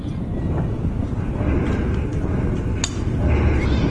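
Wind rumbling on the microphone at an outdoor softball field. Faint shouts from spectators come in from about halfway, and one sharp crack of softball play sounds about three seconds in.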